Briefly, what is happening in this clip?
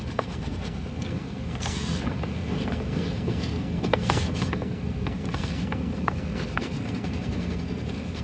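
China marker scratching and rubbing on drawing paper as it shades in dark areas, in a few short, separate strokes over a steady low background hum.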